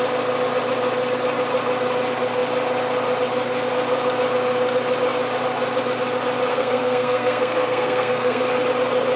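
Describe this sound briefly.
Bridgeport milling machine with a J head, its spindle motor running with a steady hum while a starter drill spots holes in a metal part.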